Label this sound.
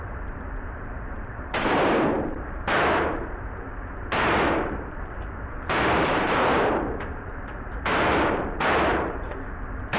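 gunshot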